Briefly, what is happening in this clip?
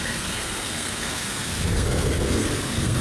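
Heavy rain falling steadily, with rolling thunder.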